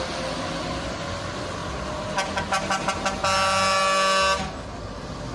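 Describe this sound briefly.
Heavy trucks' diesel engines running as they pass.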